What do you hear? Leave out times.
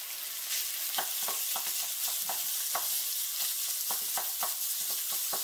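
Minced pork sizzling in hot oil with chopped green onions in a frying pan, stirred and broken up with a wooden spatula and wooden spoon that tap against the pan many times.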